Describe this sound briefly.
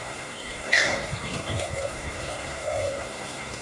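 Scattered bird chirps and short calls.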